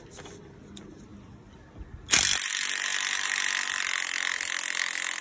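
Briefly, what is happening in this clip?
Scattered clicks and clanks of hand tools and socket being handled.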